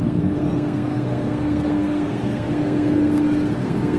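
Steady noise of a moving car: low road and engine rumble with a constant hum that drops out briefly a few times.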